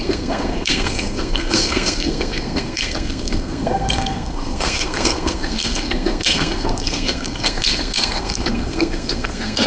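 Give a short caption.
A man chewing rice and beef innards close to the microphone.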